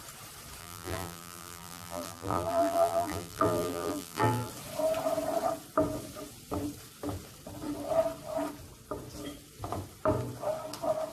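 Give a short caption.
A spatula stirring and scraping chilli paste around a nonstick kadai, with several sharp knocks against the pan, over a low sizzle of the paste cooking in oil with a little water added.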